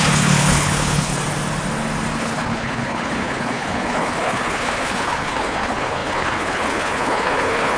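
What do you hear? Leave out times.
Street traffic: a steady wash of passing cars.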